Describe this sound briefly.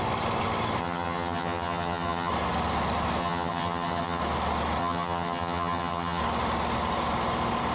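Packard Merlin V-12 engine of a P-51D Mustang running steadily with a loud, even drone.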